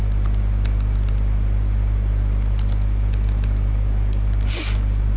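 Slow, sparse keystrokes on a computer keyboard, irregularly spaced, over a steady low electrical hum. A short breathy whoosh about four and a half seconds in is the loudest sound.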